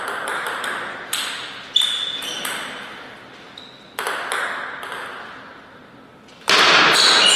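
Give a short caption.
Table tennis rallies: the ball clicking back and forth off the paddles and the table, each hit echoing in a large hall, with short lulls between points.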